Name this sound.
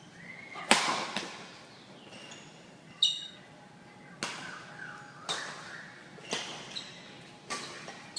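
badminton racket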